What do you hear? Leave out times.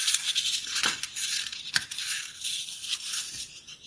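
Kraft paper rustling and crinkling as it is folded and creased by hand, with occasional sharp crackles as folds are pressed flat.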